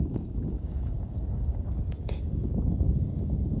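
Wind buffeting the phone's microphone: a low, uneven rumble.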